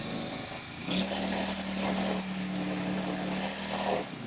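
GX35 four-stroke brush cutter engine running on test: it speeds up about a second in, holds a steady pitch for about three seconds, then drops back toward idle near the end.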